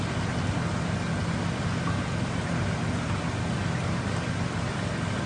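Steady low motor hum with a constant hiss over it, unchanging throughout.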